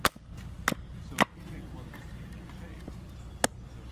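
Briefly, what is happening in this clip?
Gränsfors carving hatchet chopping into a green walnut spoon blank held on a wooden chopping block.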